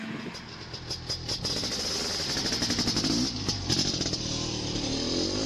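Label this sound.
car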